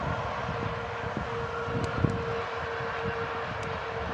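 Distant passenger train hauled by a PKP EP07 electric locomotive rolling past, a steady hum over a wash of rolling noise, with wind buffeting the microphone.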